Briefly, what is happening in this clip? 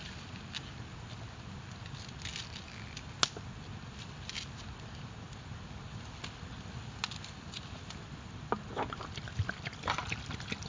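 Knife slicing spring onions held over a metal pot.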